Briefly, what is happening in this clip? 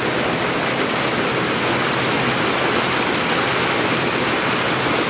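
A steady, even rushing noise with no distinct tones.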